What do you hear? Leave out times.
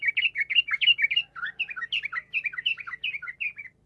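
Yellow-vented bulbul (trucukan) singing in six bouts of rapid chattering notes.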